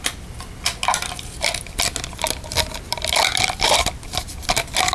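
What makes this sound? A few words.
handling noise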